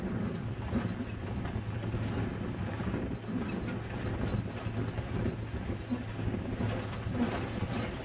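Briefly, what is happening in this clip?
Off-road vehicle driving over a rough desert dirt track: the engine runs with a steady hum under constant rattling and knocking from the bumpy ground.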